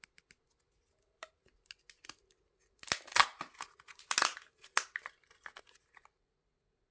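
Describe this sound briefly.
The wrapper of a small King Egg surprise egg being torn and crinkled off by hand.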